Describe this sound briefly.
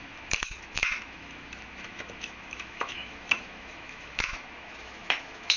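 Claw hammer knocking and prying at the planks of a small wooden packing crate: scattered sharp knocks.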